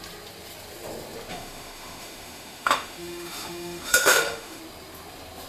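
Aluminium lid and metal bowl clattering as the lid comes off the pitha pan and the cookware is handled. There is a sharp clink about two and a half seconds in with brief metallic ringing after it, then a cluster of louder clanks about a second later.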